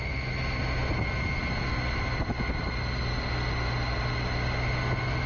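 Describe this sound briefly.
Triumph Tiger XCx adventure motorcycle's three-cylinder engine running steadily under way, heard from a camera on the bike.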